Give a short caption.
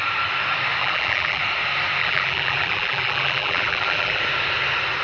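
Boeing RC-135 reconnaissance jet taxiing, its four turbofan engines running at low power: a steady rush of engine noise with a constant whine over a low rumble.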